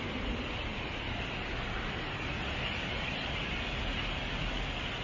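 Steady rushing of a small mountain stream cascading over rocks.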